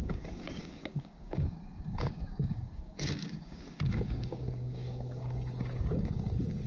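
Knocks and clicks of a largemouth bass being swung in on a rod and unhooked over a boat's bow, with a low wind rumble on the microphone. A steady low hum starts abruptly a little past halfway.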